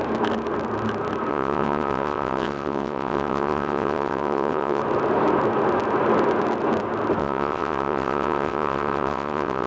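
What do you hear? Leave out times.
Steady road noise of a car driving at highway speed, heard from inside the cabin: an even rush with a faint constant hum under it.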